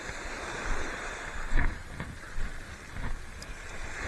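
Footsteps crunching on a pebble beach, about one step every three-quarters of a second, over the steady wash of small waves on the shingle, with a couple of sharp clicks from handling the fishing rod and reel.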